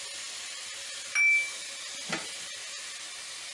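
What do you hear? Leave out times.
Chicken mince frying in a pot, sizzling steadily.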